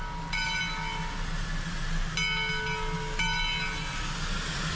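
Three-truck Shay geared steam locomotive, the 1928 Lima-built No. 10, rolling slowly past at close range over a steady low rumble, with its bell ringing about once a second.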